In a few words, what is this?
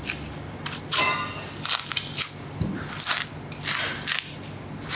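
butcher's knife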